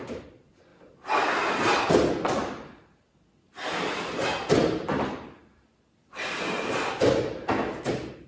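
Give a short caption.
A person exercising.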